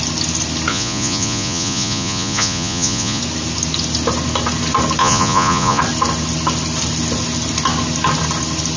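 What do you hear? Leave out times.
Chopped garlic sizzling as it fries in hot oil in a metal pot, stirred with a wooden spoon that taps and scrapes against the pot.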